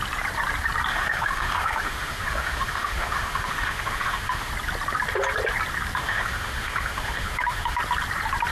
Klondike Park, Augusta, Missouri, USA - Klondike Park Lake
Hydrophone recording of Klondike Park Lake
Missouri, United States, 6 September 2021, 14:24